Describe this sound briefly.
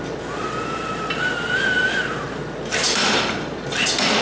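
Abrasive chop saw cutting through a steel bar.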